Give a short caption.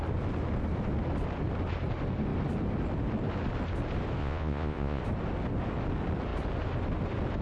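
Motorcycle engine running at road speed under steady wind rush on the camera microphone.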